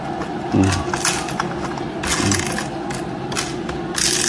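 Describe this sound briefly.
Scattered clicks and knocks of plastic parts as a homemade coffee-bean grinder is handled and its bean hopper adjusted by hand, with the motor still off, over a steady background hum.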